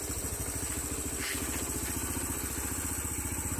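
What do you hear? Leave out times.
Honda CT110 Hunter Cub's single-cylinder four-stroke engine being started.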